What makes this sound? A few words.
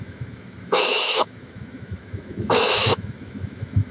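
barn owl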